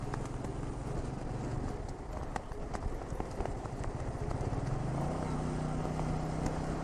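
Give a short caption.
Motorcycle engine running under way, over heavy wind rush.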